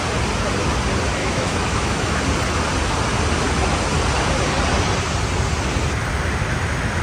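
Steady rushing noise of falling water, the kind made by the World Trade Center memorial's waterfall pools, with no distinct events. A faint high whine joins it near the end.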